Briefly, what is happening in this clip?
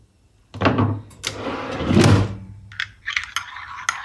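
Scattered clinks and knocks of dishes and kitchenware being handled.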